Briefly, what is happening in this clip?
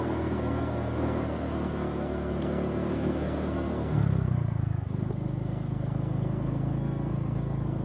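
Motorcycle engine running under way.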